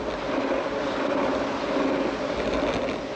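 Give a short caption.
ElliptiGO elliptical bike in motion: its drivetrain and tyres rolling on a paved path make a steady hum with light rattling.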